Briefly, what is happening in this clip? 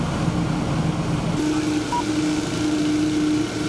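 Fire engine running steadily, a constant engine hum under a hiss of noise.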